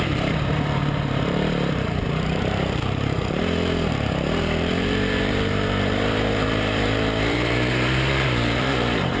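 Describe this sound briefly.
Honda CRF250X dirt bike's four-stroke single-cylinder engine under way, revving up and down as the throttle is worked.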